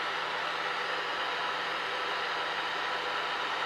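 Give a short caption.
Handheld hair dryer running steadily, blowing on a puppy's coat: an even rush of air over a low motor hum.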